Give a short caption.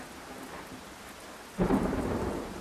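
Thunderstorm: steady rain.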